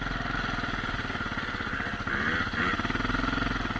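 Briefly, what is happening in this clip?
Enduro motorcycle engine running steadily while riding, heard from the rider's helmet.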